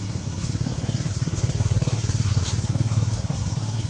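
Low, fast-pulsing engine rumble, like a small motor vehicle, growing louder through the middle and easing a little near the end.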